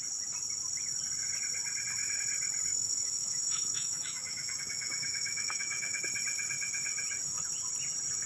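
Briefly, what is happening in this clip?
Insects shrilling steadily in high, unbroken tones.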